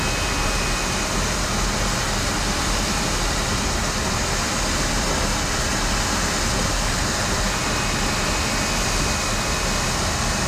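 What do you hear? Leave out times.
Steady rush of air around a sailplane's cockpit in flight, with a faint wavering variometer tone.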